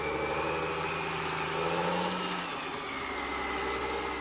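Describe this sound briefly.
Radio-controlled Bruder Volvo A60H model dump truck tipping its load.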